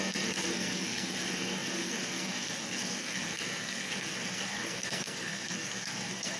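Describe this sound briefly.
Model freight train rolling past.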